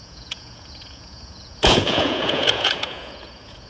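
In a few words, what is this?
rifle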